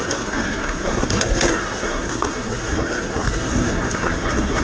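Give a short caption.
Bicycle tyres crunching and pattering over a rough, stony dirt track, with the bike rattling over the bumps.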